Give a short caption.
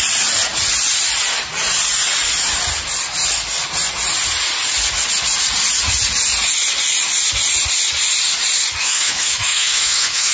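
Hand sanding with an angled drywall sanding sponge, rubbed back and forth over dried joint compound on a drywall butt joint.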